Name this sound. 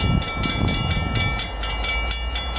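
locomotive horn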